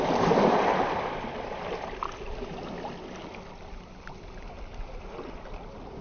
Greystones Harbour, Rathdown Lower, Co. Wicklow, Ireland - The Sunken Hum Broadcast 102 - The Harbour in Greystones - 12 April 2013
A nice time watching the water coming in at the harbour greystones.
This is the 102nd broadcast of The Sunken Hum - my daily sound diary for 2013.